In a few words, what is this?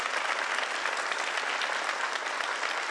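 applause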